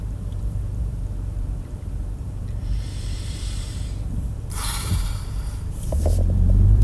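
A woman breathing in and letting out a heavy sigh inside a car, over the car's steady low hum, which swells louder near the end.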